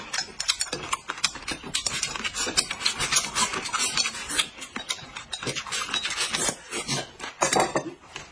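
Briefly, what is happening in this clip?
Two people slurping and chewing noodles in loud, wet gulps, with occasional clicks of chopsticks against ceramic plates.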